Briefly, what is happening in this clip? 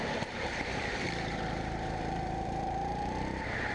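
Racing kart engine heard from the driver's seat, its note climbing as it speeds up and dropping as it slows for corners, over and over.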